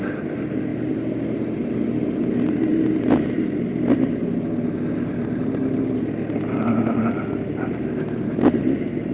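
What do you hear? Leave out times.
Motorcycle engine running steadily at low road speed, with a few brief knocks.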